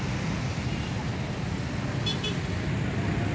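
Road traffic in a jam of cars, motorcycles and minibuses: a steady low rumble, with two short high beeps about two seconds in.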